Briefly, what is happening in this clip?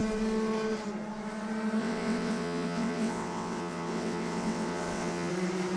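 Several Rotax Max 125cc single-cylinder two-stroke kart engines running at racing speed as karts lap the circuit, a steady high buzz whose pitch rises and falls slowly.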